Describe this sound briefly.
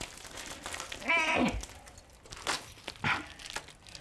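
Plastic wrapping crinkling and tearing as it is worked loose from the top of a cylindrical container, with scattered sharp clicks and crackles.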